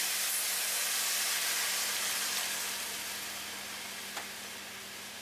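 Hot water poured into a hot pan of sautéed zucchini and mushrooms, deglazing it: a loud sizzling hiss of steam that slowly fades.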